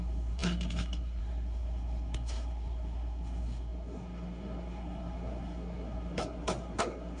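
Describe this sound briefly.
Sharp metal knocks and clinks of hands and tools at work on hose and pump fittings in a motorhome's engine bay.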